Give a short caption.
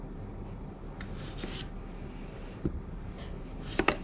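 Chef's knife cutting small potatoes on a wooden cutting board.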